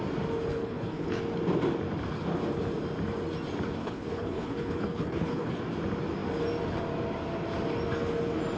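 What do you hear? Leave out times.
New York City 7 express subway train running at speed, heard from inside the car: a loud steady rumble of wheels on rail with a steady whine over it and a few louder clacks.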